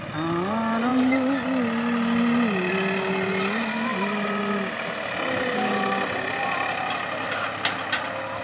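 Tractor diesel engine running under load as it pulls a tine cultivator through ploughed soil, its pitch rising and dropping in steps.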